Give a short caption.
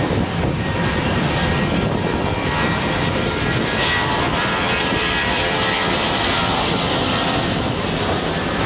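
Boeing 777-300ER's GE90-115B turbofan engines running at taxi power: a steady jet rumble with a high whine.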